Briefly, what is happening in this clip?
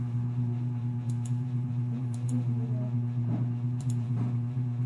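A steady low hum runs loud throughout, with computer mouse clicks over it.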